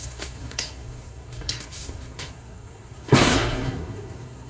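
Metal tube go-kart frame rattling and clanking as it is handled and moved on a shed floor: a few light knocks, then one loud clang about three seconds in that rings and fades over a second or so.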